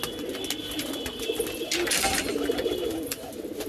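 Pigeons cooing steadily, with light clicks and handling noises from a plastic oil bottle being capped and moved.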